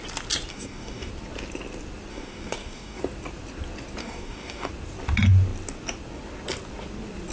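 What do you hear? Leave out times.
Close-up eating sounds of mutton curry and rice eaten by hand: chewing with scattered wet clicks and smacks.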